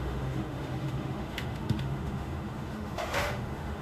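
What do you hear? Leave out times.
Knife work on a cutting board.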